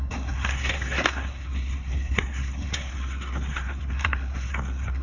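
Scattered clicks, scrapes and rubbing from a hand tightening the belt-tension lock knobs on the side of a Craftsman 15-inch drill press head, most of them about a second in. A steady low hum runs underneath.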